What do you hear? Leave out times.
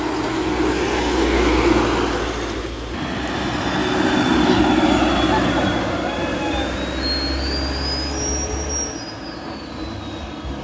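Diesel engines of buses and a truck passing on a winding road.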